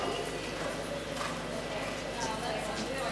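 A horse's hoofbeats in the three-beat rhythm of a lope on soft dirt arena footing, with a steady low hum underneath.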